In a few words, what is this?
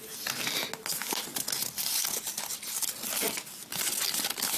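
packaging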